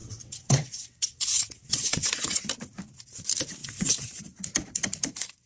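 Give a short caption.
Hand-tool and handling noises from refitting and screwing down a plastic thermostat housing on a 1.9 TDI engine.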